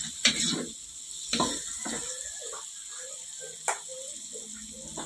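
Chili and garlic spice paste frying in oil in a steel wok with a light, steady sizzle, and a metal spatula scraping and knocking against the wok a few times.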